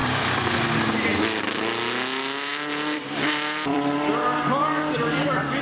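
A car's engine accelerating hard under load on a cone course, its pitch rising steadily for about three seconds, then dropping back at about three and a half seconds as it shifts or lifts. Voices are heard over it in the second half.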